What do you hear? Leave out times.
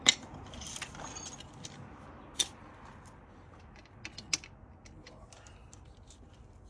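Metal hand tools clinking and clanking in scattered sharp clicks at irregular intervals, as tools are handled in a tool bag and in the engine bay, over a steady low rumble.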